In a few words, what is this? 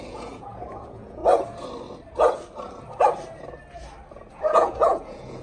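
dog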